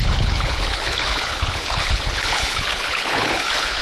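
Wind buffeting the microphone in low gusts, strongest near the start, over the faint wash of small waves lapping at the shore.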